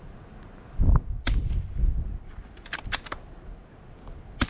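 .22LR rifle fire. A shot about a second in is the loudest sound, followed by a sharp crack. A quick string of several sharper cracks comes around three seconds, and another crack near the end.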